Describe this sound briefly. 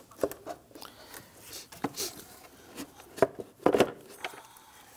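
Plastic air filter box and filter being handled and lifted out.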